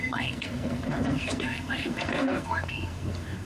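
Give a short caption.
A woman whispering close to the microphone: breathy whispered speech with small mouth clicks.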